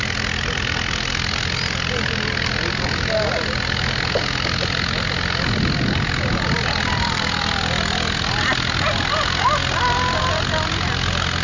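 Tractor engine idling steadily, with a brief fuller swell about five and a half seconds in, under the chatter of voices around the pull track.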